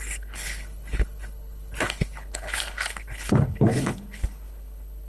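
Pencil strokes on drawing paper, then clicks, scraping and a low thud as plastic set squares are slid across and set down on the drawing board, the thud loudest, just after three seconds in.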